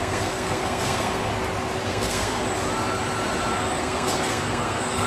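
Factory noise of a car-body assembly line worked by industrial robots: a steady machinery drone and hum, with short hisses a few times.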